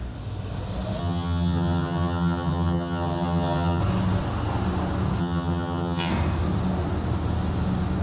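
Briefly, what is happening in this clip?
KONE-modernized traction elevator.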